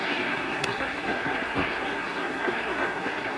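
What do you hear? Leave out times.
Passenger coach wheels clattering over rail joints and switches as a departing train moves away, with a steady rumble and scattered irregular clicks and knocks, growing slowly fainter.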